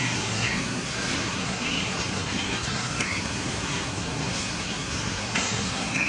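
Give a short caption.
Small birds chirping, many short high calls scattered throughout, over a steady background of outdoor noise.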